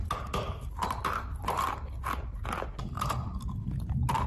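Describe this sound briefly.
Dense, loud crunching of dry Turkistan white clay being bitten and chewed close to the microphone, with sharp cracks following one another quickly.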